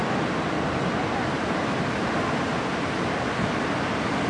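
Shore-break surf: a steady wash of breaking waves and churning foam.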